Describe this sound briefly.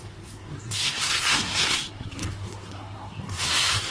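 Thin plastic sheet crinkling and rustling in several bursts as it is wrapped tight around a roll of minced meat that is pressed and rolled by hand on a counter. A low steady hum runs underneath.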